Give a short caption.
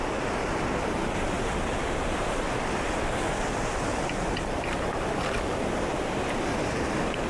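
Ocean surf breaking steadily on the beach, with wind rumbling on the microphone.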